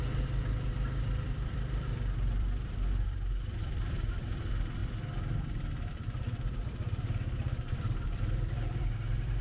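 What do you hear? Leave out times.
Motorcycle engine of a tricycle (motorcycle with sidecar) running steadily at low road speed, heard from inside the sidecar as a continuous low rumble.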